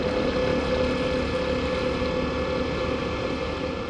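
Steady underwater hum and rush, with a faint held tone running through it and no sudden sounds.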